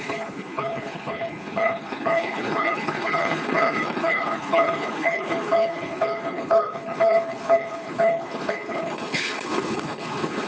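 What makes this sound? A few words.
locomotive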